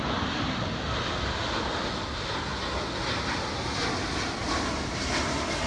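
Jet airliner climbing out after takeoff: loud, steady jet engine noise with a deep rumble and a faint whine that slowly falls in pitch as it moves away.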